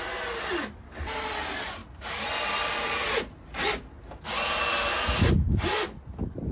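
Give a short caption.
Cordless drill driving screws into wooden boards.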